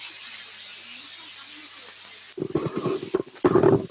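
Steady microphone hiss, then from about two and a half seconds in a loud, irregular run of rustling, bumping and rumbling from a microphone being handled.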